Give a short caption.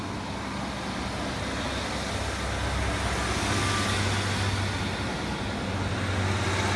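Class 155 Super Sprinter two-car diesel multiple unit pulling away from a station stop.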